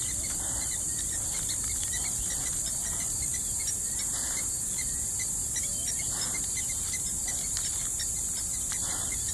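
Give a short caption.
Steady, high-pitched chorus of insects with a regular pulsing call in the first part.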